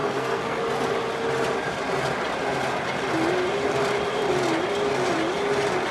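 Double roller press granulator running while peanut cake is pressed between its pocketed steel rollers: a steady grinding, crushing noise with a whine from the drive that dips in pitch a few times.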